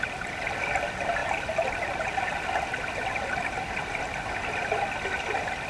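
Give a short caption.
Muffled underwater ambience picked up by a submerged camera: a steady watery hiss with a couple of brief faint ticks.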